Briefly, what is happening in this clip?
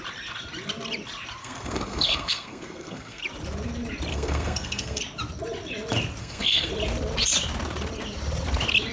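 A flock of budgerigars chirping and chattering in irregular loud bursts, with wing flutters as birds take off.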